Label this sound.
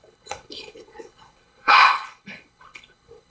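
dog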